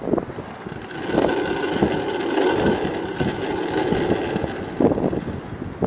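Wind gusting on the microphone, with the bronze Time and Tide Bell ringing faintly through it as it is played by hand.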